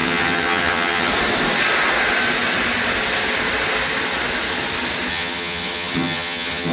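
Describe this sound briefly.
TGQ 160 saw-blade stone cutting machine cutting through a stone block under water spray: a loud, steady hissing grind.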